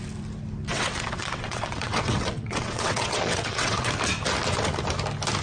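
Paper shopping bag and paper wrapping rustling and crinkling in irregular quick crackles as hands dig items out of the bag; it starts about half a second in.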